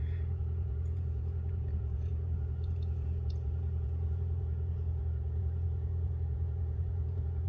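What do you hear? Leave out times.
Steady low machine hum.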